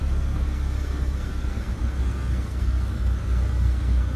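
Low, steady rumble of a car heard from inside its cabin as it moves through floodwater.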